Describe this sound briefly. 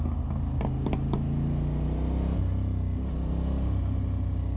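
Ducati Monster 620's air-cooled V-twin engine heard through a helmet-mounted mic, with wind hiss.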